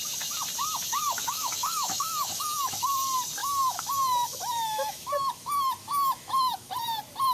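A six-week-old German Shepherd–Labrador mix puppy whining over and over, in short, high, arching whimpers about three a second.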